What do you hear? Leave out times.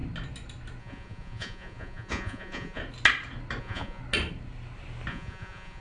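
Irregular light metallic clicks and clinks of tools and parts on a small engine's connecting rod as its two cap bolts are loosened and the crankshaft turned.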